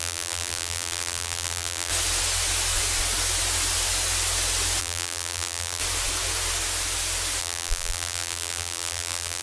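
Loud, steady static hiss over a low electrical hum, unchanging throughout: noise in the livestream camera's audio feed.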